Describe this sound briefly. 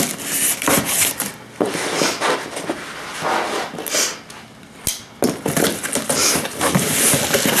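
Packing tape on a cardboard box being slit and torn with a folding knife: irregular scraping, ripping and crinkling with a few sharp knocks.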